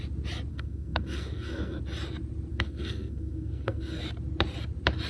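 Chalk scratching on a chalkboard as letters are written, in a series of short strokes with a few sharp clicks of the chalk against the board.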